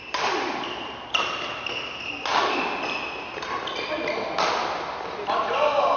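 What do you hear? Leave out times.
Badminton rackets hitting a shuttlecock in a doubles rally.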